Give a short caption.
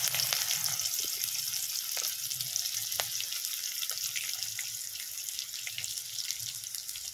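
Chopped onions sizzling in hot oil in a kadai, loud just after they go in and slowly dying down.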